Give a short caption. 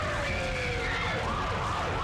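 Earthquake-attraction effects.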